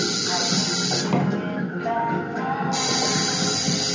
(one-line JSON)
{"title": "Tatu studio, Cara Urosha, Belgrade", "date": "2011-06-15 17:12:00", "latitude": "44.82", "longitude": "20.46", "altitude": "92", "timezone": "Europe/Belgrade"}